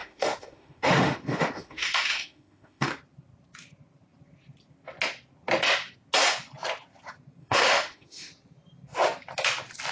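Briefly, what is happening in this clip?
Hands handling a metal hockey card tin and its cards: a scattered string of sharp clicks, taps and rustles as the tin is opened and the cards are taken out and set down on glass.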